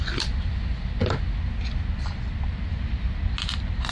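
A few sparse light clicks of plastic on plastic as resin diamond painting drills are tipped into and shifted in a small plastic drill tray, over a low steady hum.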